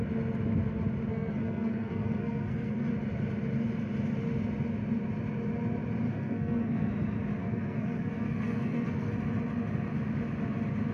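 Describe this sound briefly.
Self-propelled forage harvester chopping standing maize: a steady drone of its engine and chopper, with the tractor pulling the trailer alongside.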